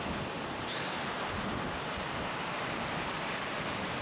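Surf breaking steadily on a sandy beach, a continuous wash of waves, with wind rumbling on the microphone.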